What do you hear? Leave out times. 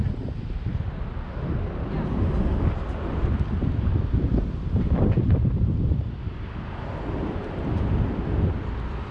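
Wind buffeting a GoPro's microphone outdoors.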